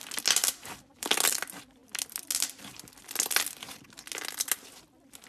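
Slime being squeezed and pressed between the hands, giving bursts of crackly air-bubble pops about once a second.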